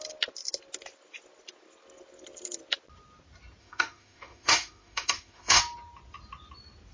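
Small plastic clicks and light rustling as connectors and ribbon-cable latches are worked loose on a BMW i3 inverter control board. About three and a half seconds in come four sharper clicks, the last the loudest with a short ring after it.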